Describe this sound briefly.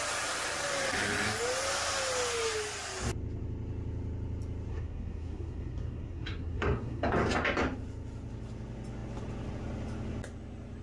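A handheld power tool working the steel driveshaft in two long loud runs, its pitch sagging and recovering as it bites.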